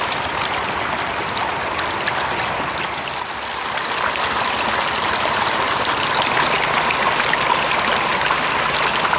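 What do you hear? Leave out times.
Shallow brown floodwater rushing and splashing across a dirt road.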